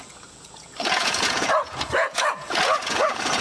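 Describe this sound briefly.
A few faint clicks.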